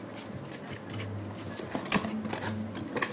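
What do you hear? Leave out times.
Cardboard packaging boxes handled and folded by hand: scattered taps, scrapes and rustles.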